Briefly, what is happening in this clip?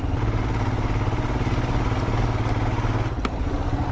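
Royal Enfield Himalayan motorcycle's single-cylinder engine running steadily.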